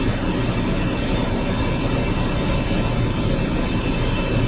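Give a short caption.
Steady rushing noise of live steam venting during a steam blow: about 2,900 kg/h from the 16.8 bar boiler header passing through the open blowdown valve and out the stack to warm the turbine's main steam line.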